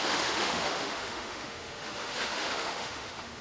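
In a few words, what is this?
lake waves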